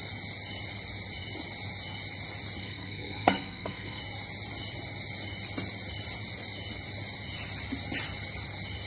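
Steady high-pitched drone of crickets, with a single sharp click about three seconds in and a few faint small ticks later.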